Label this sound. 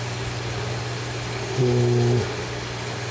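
human voice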